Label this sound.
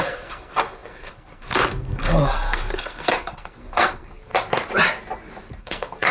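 censor bleep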